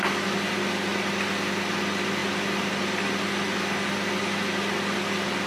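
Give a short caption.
Microwave oven running while heating a jacket potato: a steady hum.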